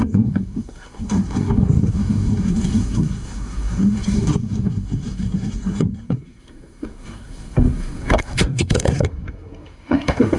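Feed poured from a bucket into a wooden trough, a low rushing for several seconds. About seven and a half seconds in comes a burst of close knocks and bumps from the camera being handled.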